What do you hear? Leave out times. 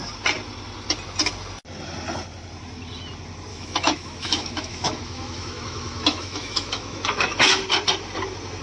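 Heavy diesel engine running steadily, with scattered sharp knocks and clanks.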